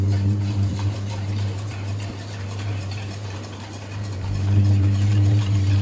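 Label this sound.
whisk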